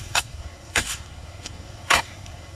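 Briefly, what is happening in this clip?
A long series of sharp knocks, like blade or tool strikes.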